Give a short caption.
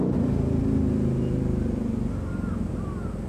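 Steady low rumble of distant motor traffic.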